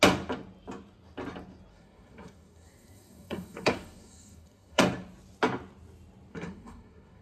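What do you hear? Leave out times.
A steel spoon clinking and scraping on a dosa pan while spreading egg over a dosa: irregular sharp clicks and knocks, scattered through.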